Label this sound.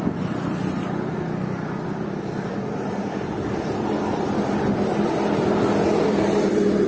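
traffic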